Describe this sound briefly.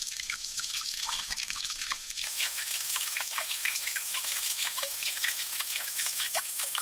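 A thin stream of water pouring from a fountain bowl into a small pond, trickling and splashing steadily with many rapid drips.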